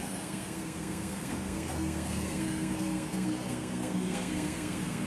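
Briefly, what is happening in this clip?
Road traffic passing on a busy city street.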